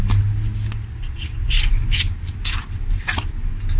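Tarot cards being handled and one drawn from the deck: a series of short papery rustles and flicks.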